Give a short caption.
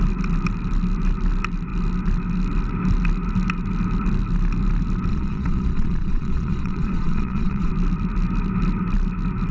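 Steady rumble of wind and tyre-on-asphalt vibration picked up by a camera mounted on the handlebars of a Fuji road bike riding along a street, with a few small clicks now and then.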